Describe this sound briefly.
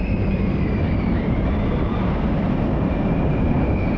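Expedition Everest's Vekoma roller-coaster train rolling along its steel track: a steady rumble of the running wheels, with a thin high tone held over it for most of the time.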